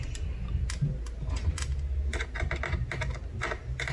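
Irregular small clicks and ticks of a precision Phillips screwdriver turning a stubborn tiny screw into a laptop's SSD mount, coming faster in the second half.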